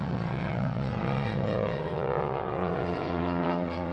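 DHC-1 Super Chipmunk's piston engine and propeller droning during a steep aerobatic climb. The pitch slides gradually lower from about one and a half seconds in.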